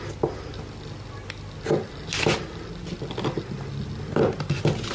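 Razor knife blade scraping along the seam of a sealed plastic key fob case to cut it open, in a few short strokes; the loudest comes about two and a half seconds in.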